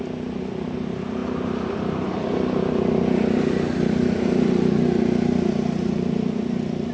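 Steady engine hum of a passing motor vehicle, growing louder to its peak about halfway through and then fading.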